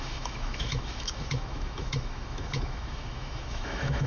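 Irregular soft clicks from the Mercedes MBUX infotainment controls, about half a dozen spread over a few seconds, as the menus are worked. Under them runs a low steady hum in the car cabin.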